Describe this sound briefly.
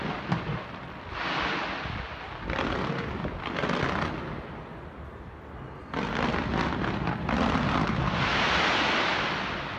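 Fireworks fired from the Taipei 101 skyscraper.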